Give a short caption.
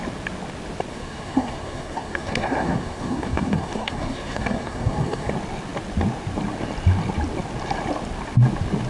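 Underwater sound picked up through a camera's waterproof housing.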